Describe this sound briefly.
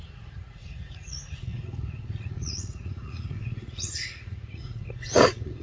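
Forest ambience: small birds chirping over and over above a low steady rumble.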